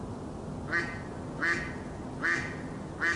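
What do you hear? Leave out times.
Mallard quacking.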